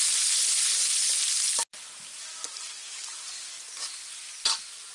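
Chopped onions and bay leaves sizzling loudly in hot oil in a metal wok as a steel spatula stirs them. The sizzle cuts off abruptly about two seconds in, leaving much quieter frying with a few faint scrapes and one sharp metal knock of the spatula on the pan near the end.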